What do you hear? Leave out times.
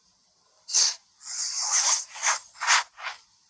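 A woman crying without words.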